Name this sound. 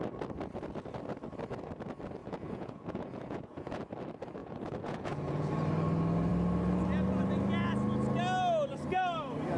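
siren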